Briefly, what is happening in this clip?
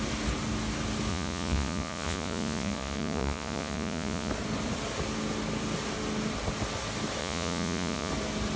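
Four Winns 224 Funship deck boat's engine running steadily under way, over rushing water and wind.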